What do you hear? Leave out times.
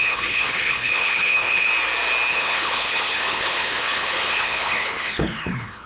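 Handheld high-speed rotary tool with a cut-off wheel running with a steady high whine and hiss as it cuts a small part.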